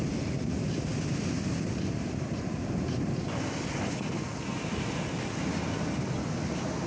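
Heavy shorebreak waves breaking and churning white water, a steady loud wash with a deep rumble, with wind buffeting the microphone.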